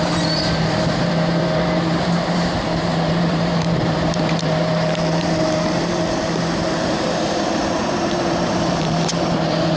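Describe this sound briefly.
Diesel engines of a long-reach excavator and tipper truck running steadily.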